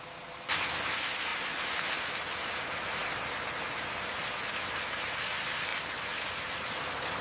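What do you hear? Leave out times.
Concrete mixer trucks idling with a steady hum.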